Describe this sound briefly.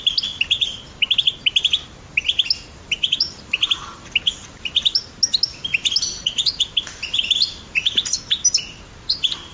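European goldfinch singing: fast twittering phrases of high chirps and trills, one after another with only short pauses between them.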